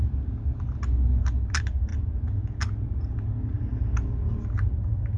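Irregular light clicks and taps of a brass trench-art lighter, made from a 30 mm shell, being turned over in the fingers, over a low rumble of handling noise.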